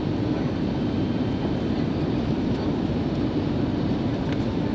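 Steady cabin noise inside an Airbus A321 airliner in flight: an even low rumble of engines and airflow, heard from a window seat.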